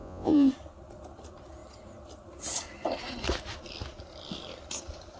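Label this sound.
cough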